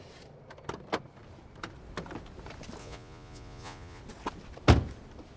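Two people getting out of a parked car: clicks, knocks and rustling as the doors open and they climb out, then two car doors slammed shut, one about four and a half seconds in and the second right at the end.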